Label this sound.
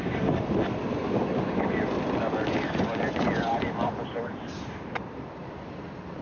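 freight train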